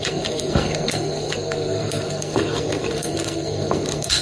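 Scattered light clicks and taps of hard plastic toy parts being handled (an action figure and its plastic controller), with a sharper click near the end.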